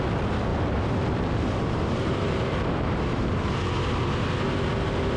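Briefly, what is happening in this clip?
305 winged sprint car's V8 engine running hard on a dirt oval, heard loud from inside the open cockpit.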